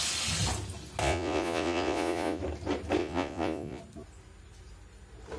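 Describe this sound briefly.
Kitchen tap running onto soaked chickpeas as they are rinsed in a stainless steel sieve.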